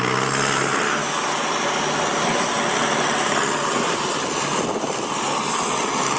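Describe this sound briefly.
Kubota M6240SUH tractor's turbodiesel engine running steadily through a new aftermarket exhaust pipe.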